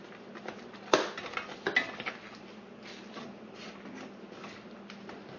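Kitchen utensil sounds at a pot of thick sauce: one sharp click about half a second in, a few quick knocks a second later, then fainter scrapes and taps as a wooden spatula stirs the sauce.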